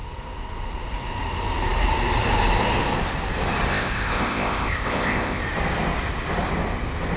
Fugang Station, Taoyuan County - soundwalk
After taking the elevator from the platform, And then out of the station, Sony PCM D50+ Soundman OKM II